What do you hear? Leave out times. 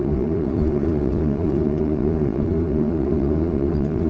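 Steady cabin noise of a Boeing 737-500 taxiing on the ground, its CFM56 engines running evenly at low thrust: a constant low rumble with a faint hum.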